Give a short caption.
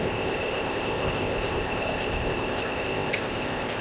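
Railway station ambience: a steady hum and rumble from electric trains standing at the platforms, with a steady whine on top.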